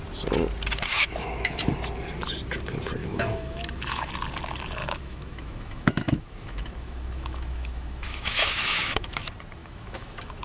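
Hot water poured from a steel saucepan into a paper coffee filter sitting in a ceramic flower pot, in short pours with a longer one near the end, and a few light clinks of the pot.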